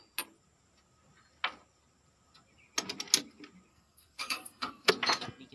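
Hand tools and metal parts clanking and clicking in a heavy truck's engine bay: irregular knocks with short metallic ringing, a few at first, then a denser cluster about two and a half seconds in and again over the last couple of seconds.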